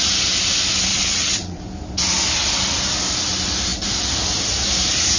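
Compressed-air paint spray gun hissing as it sprays a clear coat tinted with blue candy. It sprays in two long passes, stopping for about half a second around one and a half seconds in, with a very brief break near the end.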